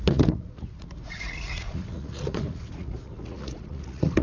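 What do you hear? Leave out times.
A fish being reeled in and netted beside an inflatable boat: water splashing and the knocks and bumps of handled gear against the boat, over a steady low wind rumble on the microphone.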